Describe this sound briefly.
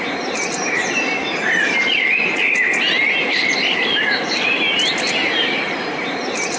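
A chorus of many birds chirping and twittering over a steady background hiss.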